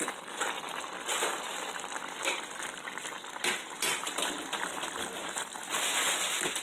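A slotted metal spatula scraping and stirring ground beef in a stainless steel pot, with several sharp clacks as the spatula strikes the pot's side, the loudest a few seconds in.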